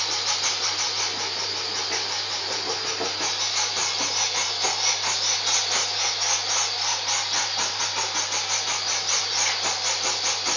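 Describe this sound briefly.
Small ceramic gas burner firing under a model steam boiler.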